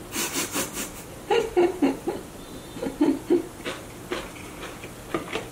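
Chopsticks clicking against a ceramic plate and the plate being handled and set down on a table, with a few short soft giggles about one and a half and three seconds in.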